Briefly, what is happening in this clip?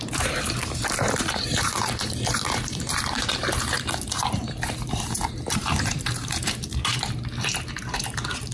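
American pit bull terrier chewing and crunching a hand-held chunk of raw meat, with irregular wet bites and crunches that go on without a break.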